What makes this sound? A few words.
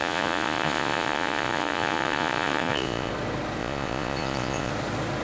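car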